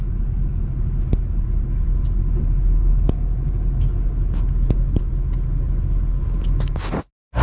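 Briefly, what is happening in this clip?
Irrigation pump engine running steadily at a constant speed.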